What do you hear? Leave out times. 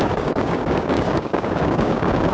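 Steady wind rush buffeting the microphone of a motorcycle at highway speed, mixed with the bike's engine and road noise.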